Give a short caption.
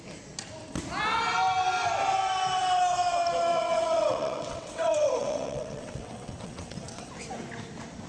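Voices and shouts of a group playing scooter-board hockey, echoing in a large gymnasium, with thuds of the ball and boards on the hardwood floor.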